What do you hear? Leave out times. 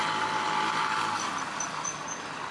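A road vehicle passing.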